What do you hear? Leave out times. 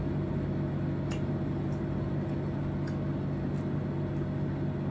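A steady, low electrical hum from a running appliance motor, with a few faint, sharp clicks of eating and chewing food by hand.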